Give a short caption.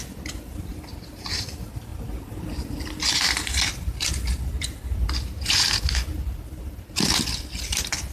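Scissors cutting through paper with faint rustling and tearing of the paper, in a few short bouts.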